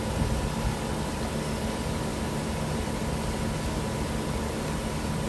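Steady machine hum and hiss of a workshop, with a few light knocks of tools on metal in the engine bay about half a second in.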